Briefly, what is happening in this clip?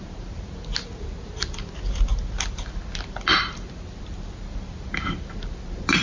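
Plastic piping bag crinkling and crackling as it is squeezed to push foam beads out into clear glue. Faint, scattered short crackles and rustles.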